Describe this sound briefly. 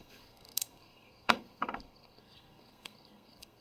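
Domestic hens clucking in short bursts now and then, with a few sharp clicks in between.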